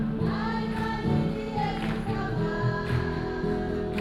Zhengxing, Jinfeng Township 金峰鄉 - In tribal streets
In tribal streets, Paiwan people
Taitung County, Jinfeng Township